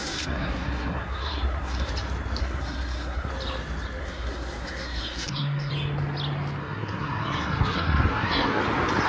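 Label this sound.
rooster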